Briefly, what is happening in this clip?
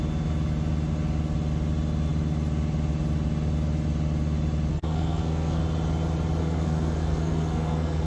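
Piper Super Cub's piston engine and propeller heard inside the cockpit in cruise flight, a steady drone.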